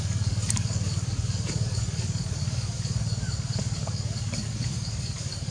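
Outdoor ambience of a steady low rumble under a high, thin chirp that repeats evenly about three times a second, with one sharp click about half a second in.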